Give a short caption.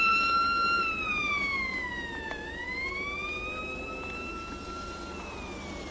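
A siren winding up and wailing.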